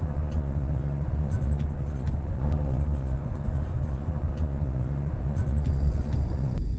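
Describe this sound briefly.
Road and engine rumble heard inside a car cabin while driving: a steady, loud low rumble.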